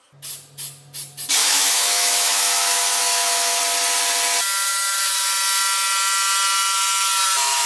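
Bosch electric jigsaw cutting through a wooden board. A few short bursts come as it starts, then it runs steadily under load. The motor pitch steps up about halfway through and drops again later, and the saw stops shortly before the end.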